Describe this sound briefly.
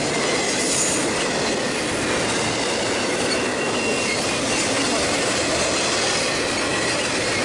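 CSX double-stack intermodal freight train passing close by: a steady, loud noise of steel wheels rolling on the rails, with clacks over the rail joints and a faint, thin wheel squeal.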